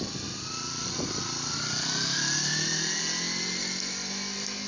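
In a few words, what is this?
motorcycle engine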